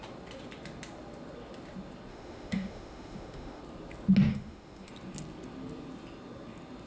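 King crab leg shell being cracked and pulled apart by hand close to the microphone: small snaps and clicks of shell, with a louder knock about four seconds in.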